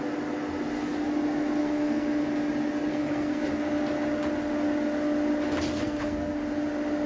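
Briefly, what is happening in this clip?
Hydraulic elevator's pump motor starting up.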